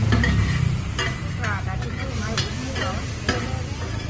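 Metal spatula and ladle scraping and clinking on a large flat iron pan over a steady frying sizzle, with a few sharp scrapes spaced about half a second to a second apart.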